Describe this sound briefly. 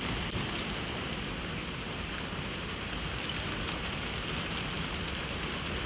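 Steady hiss-like background noise with a few faint clicks.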